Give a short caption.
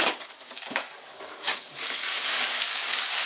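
Bubble wrap and plastic packaging crinkling and rustling as it is handled and pulled apart.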